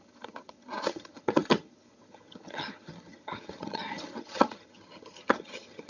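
A cardboard Lego box being opened by hand: fingers pick and scratch at the box's seal, with tearing and rustling of cardboard and several sharp clicks and taps.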